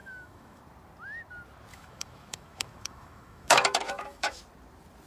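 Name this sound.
spade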